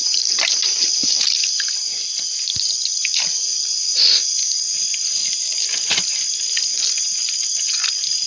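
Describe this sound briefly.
Steady high-pitched drone of an insect chorus, with scattered short clicks and knocks over it.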